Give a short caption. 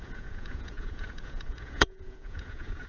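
Mountain bike ridden fast over a rough grass track, picked up by a rider-mounted action camera: wind on the microphone and a steady jolting rattle of the bike over the bumps, with one sharp click late on.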